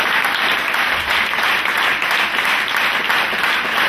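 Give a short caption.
Audience applauding after the final number: dense, steady clapping from a full hall.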